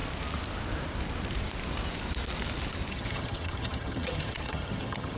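Wood fire burning in a steel fire pit, crackling with scattered sharp pops; the loudest pops come about two seconds in and again about four and a half seconds in.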